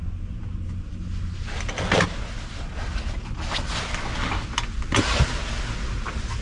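A fabric curtain being pulled along its rail, the runners sliding and scraping, with two sharp clicks about two and five seconds in, over a steady low hum.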